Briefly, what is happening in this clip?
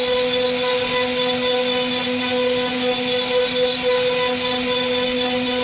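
CNC router spindle carving a wooden door panel: a steady whine made of several constant tones over a hiss of cutting.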